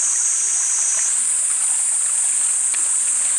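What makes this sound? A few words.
cicada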